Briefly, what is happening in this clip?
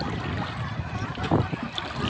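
Water sloshing and wind noise around a small paddled outrigger boat, with occasional knocks and splashes from the wooden paddle.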